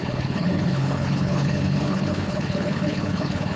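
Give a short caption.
A small motor running steadily with an even hum, with no change in speed.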